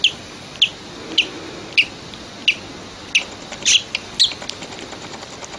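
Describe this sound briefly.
A chick pecking at the inside of its small eggshell while hatching.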